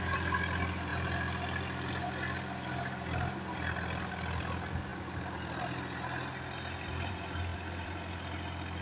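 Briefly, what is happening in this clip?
Sonalika farm tractor's diesel engine running steadily under load, pulling an implement through flooded paddy-field mud: a faint, even low hum.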